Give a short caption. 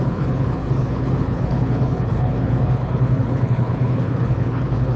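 Steady electrical hum of a refrigerated ice cream vending machine's cooling unit.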